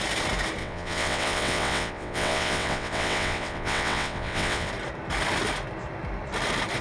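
Aluminium foil crinkling in a series of bursts as hands press and fold a sheet of it over the rim of a wok, with one sharp click near the end.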